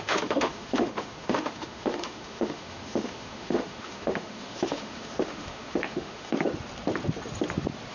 Sound effects > Human sounds and actions
Footsteps on wooden floor.
floor, foot, bridge, walk, wood